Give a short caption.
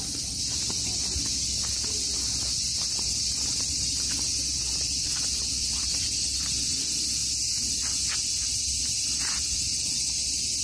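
Steady high-pitched chorus of insects.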